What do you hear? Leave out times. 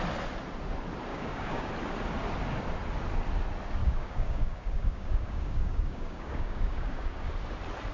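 Water rushing past a sailing catamaran's hulls and churning in its wake, with wind buffeting the microphone.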